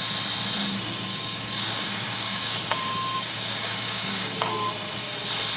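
Heat gun blowing hot air: a steady hiss that swells and fades about every second and a half as it is worked around adhesive-lined heat-shrink tubing over a wire splice.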